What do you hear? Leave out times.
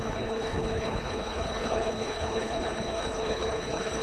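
DB Class 232 'Ludmilla' diesel locomotive approaching under load with a long freight train, its big 16-cylinder diesel engine running with a loud, steady drone. Steady high whistling tones ride over the engine note.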